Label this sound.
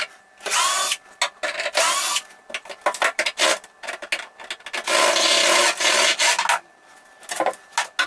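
power drill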